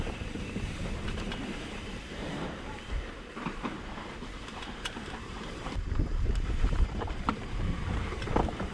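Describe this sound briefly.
Mountain bike descending a dirt singletrack, heard from the rider's own camera: an uneven rumble of knobby tyres over dirt and loose stones, with frequent sharp clicks and rattles as the bike jolts over rocks and roots.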